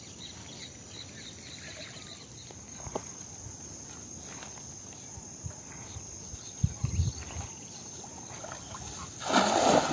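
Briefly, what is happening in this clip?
Steady high-pitched chirring of insects in the open countryside.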